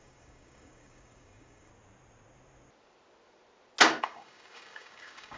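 A single sharp crack of a compound bow being shot at a mouflon ram about three and a half seconds in, followed at once by a smaller click and faint rustling.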